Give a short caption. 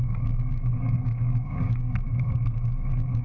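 Steady, loud rumble of a dual-suspension mountain bike riding along a concrete footpath: tyre rolling noise mixed with wind and frame vibration picked up by the camera mounted on the bike.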